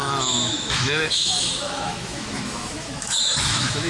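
Basketball bouncing on a gym court, with a sharp thud about three and a half seconds in and a few brief high squeaks, under faint voices in a large hall.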